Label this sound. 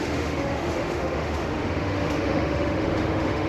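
boat engine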